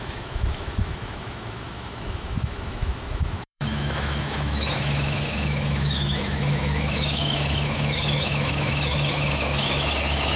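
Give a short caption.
Insects chirping over a grass field.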